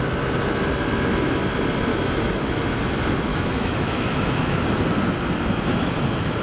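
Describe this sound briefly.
Motorcycle engine running steadily at road speed, its pitch drifting gently up and down with the throttle, with wind rushing over the microphone.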